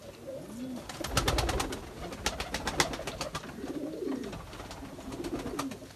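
Domestic pigeons cooing, a series of low rising-and-falling coos, with a run of rapid sharp clicks starting about a second in and a few more near the end.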